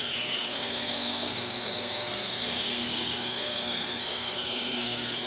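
Angle grinder with a diamond grinding cup running steadily as it grinds down a hump in a concrete slab, its high motor whine sagging slightly a couple of times as it bites in, with a vacuum drawing the dust through the grinder's shroud.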